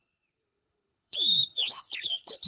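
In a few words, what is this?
magpie-robin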